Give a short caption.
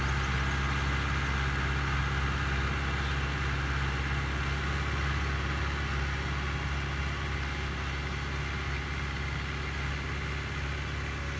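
Diesel farm tractor engine pulling a seed planter.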